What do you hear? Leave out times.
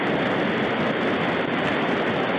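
River rapids rushing steadily over rocks, a constant even noise of fast water.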